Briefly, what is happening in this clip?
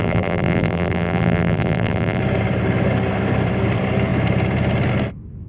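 Small outboard motor on an inflatable boat running steadily under way at an even pitch.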